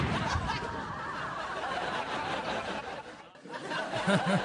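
Fading noise just after a small bomb blast, dying away by about three and a half seconds in. Near the end a man chuckles in short rising-and-falling bursts.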